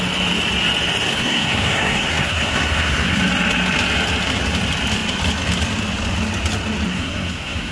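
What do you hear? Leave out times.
HO-scale model train running on the layout track.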